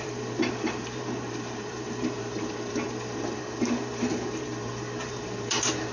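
A spoon stirring broth in a stainless steel stockpot, knocking against the pot several times, loudest about five and a half seconds in, over a steady low hum.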